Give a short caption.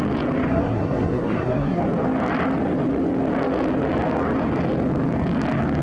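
Eurofighter Typhoon's twin EJ200 turbofan jet engines, loud and steady as the fighter flies overhead.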